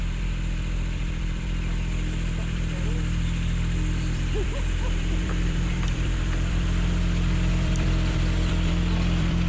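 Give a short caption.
Small diesel locomotive of a miniature railway pulling away and running past with a short goods train.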